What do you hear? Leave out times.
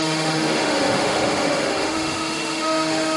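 CNC 6040 router milling aluminium.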